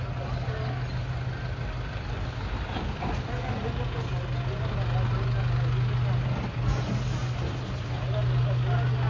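Minibus engine idling steadily close by, with several people talking around it and a short hiss about seven seconds in.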